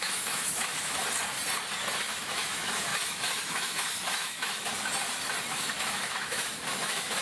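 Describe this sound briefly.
A freight train of tank cars and covered hoppers rolls past with a steady rumble and hiss, and its wheels click over the rail joints.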